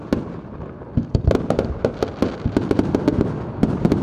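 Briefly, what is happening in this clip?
Fireworks display.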